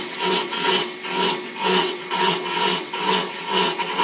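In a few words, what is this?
wood lathe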